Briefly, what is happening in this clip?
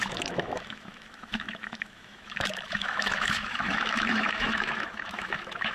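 Breaking surf and sea water splashing over a GoPro at the waterline, the camera washed over and dipping under the surface. The splashes come in irregular loud rushes.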